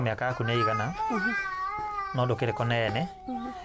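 A man talking in Kikuyu. Over the middle of it a high, drawn-out, wavering cry rises and falls.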